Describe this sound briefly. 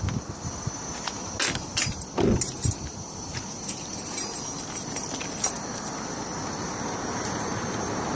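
A few scattered clicks and knocks.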